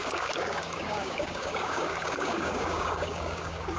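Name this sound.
waves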